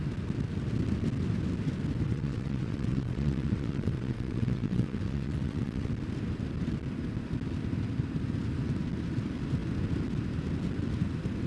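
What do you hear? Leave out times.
BMW R1150GS boxer-twin motorcycle on the move: a steady low drone of engine and wind buffeting the microphone, with no change in pace.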